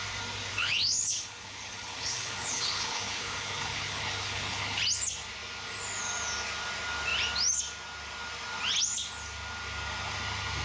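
Hand-held hair dryer running steadily while a baby monkey gives about half a dozen short, high-pitched squeaky calls, most of them sweeping upward in pitch, a second or two apart.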